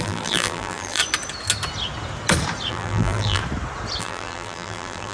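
Handling noises from closing a roof top tent as pressure is applied on top of the folded tent: light clicks and knocks, with one sharp click about two seconds in. Birds chirp in the background.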